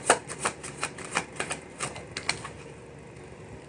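A deck of tarot cards being shuffled in the hands, the cards flicking against each other about three times a second. The shuffling is faint and stops about two and a half seconds in.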